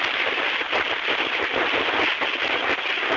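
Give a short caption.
Shortwave radio static: a staticky hiss held to the voice band and laced with crackles. Its loudness rises and falls in a cadence that resembles speech, though it sounds like white noise and no words come through.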